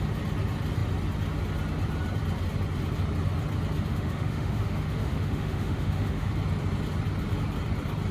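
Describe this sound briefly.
Steady low rumble of a container tractor unit's diesel engine idling close by, mixed with passing street traffic.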